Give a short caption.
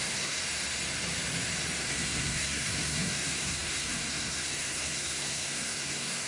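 Oxy-fuel cutting torch on a track-mounted cutting carriage hissing steadily as it cuts through steel.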